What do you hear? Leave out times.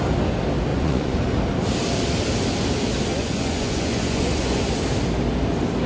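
Steady din of a busy machinery exhibition hall, heavy in the lows.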